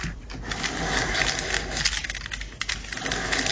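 A crumpled paper tissue rubbing and crinkling against paper as stray glue is wiped off; faint rustling with a few light clicks, most continuous through the middle.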